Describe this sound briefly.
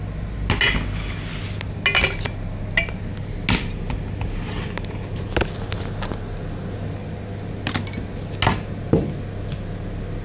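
Dishes and kitchen utensils being handled.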